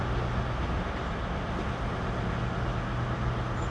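Steady low hum of diesel train engines running, within the general noise of a busy railway station.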